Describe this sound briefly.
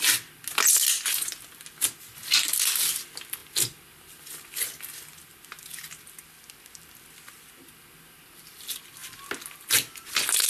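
Hands squeezing and kneading thick glitter slime: sticky, wet crackling and popping in irregular bursts.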